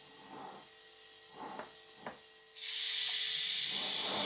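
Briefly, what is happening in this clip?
Model 'Lion' locomotive in 5-inch gauge running on compressed air on a rolling road: a hiss of air with rapid exhaust beats from the cylinders.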